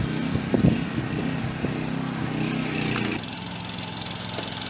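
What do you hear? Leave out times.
Small gasoline-engine water pump running steadily at constant speed, pumping river water into the dam.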